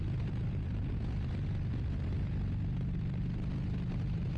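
Harley-Davidson Sport Glide's V-twin engine running steadily at cruising speed, with wind rush over the microphone.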